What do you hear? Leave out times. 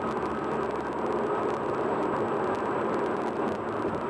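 Steady road noise of a car driving at highway speed, heard from inside the cabin: an even rush with a faint constant hum under it.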